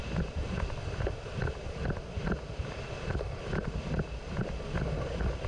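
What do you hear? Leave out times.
Wind buffeting the rider's action-camera microphone as a racehorse gallops on a dirt track.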